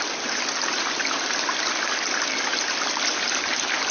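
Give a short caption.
Stream flowing steadily: an even, continuous rush of water with fine splashing all through it, mostly light and high with little deep rumble.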